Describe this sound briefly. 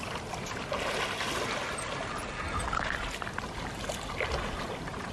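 Soft sloshing and splashing of shallow water as a hooked eel thrashes at the surface while being reeled in to the shore.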